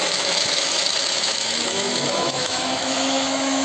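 Electric hand blender running in a mixing cup, blending ice, chopped pineapple, pineapple juice, cream and ice cream, its motor pitch wavering as the blade works through the ice and fruit.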